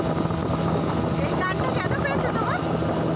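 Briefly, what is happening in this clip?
Motorboat engine running steadily under way, a constant hum with the rush of the moving boat over it.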